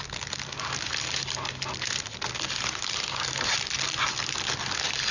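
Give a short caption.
Clear plastic cellophane bags crinkling and rustling in the hands as they are handled and slipped into a paper envelope. The crackling is irregular and continuous, with many small crackles.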